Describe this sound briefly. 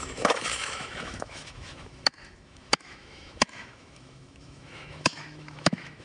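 Hammer striking wood in a steady rhythm: three blows, a short pause.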